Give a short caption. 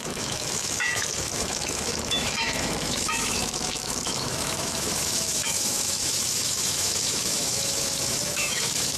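Thai-style egg omelet frying in hot oil in a wide flat wok.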